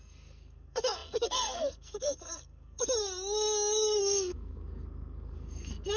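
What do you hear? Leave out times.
A 14-month-old toddler whining and wailing in three drawn-out cries.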